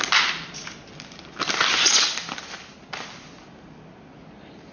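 Kitchen handling noises: a few short bursts of rustling and crinkling, the loudest about one and a half seconds in, as food is set out for a charcuterie board.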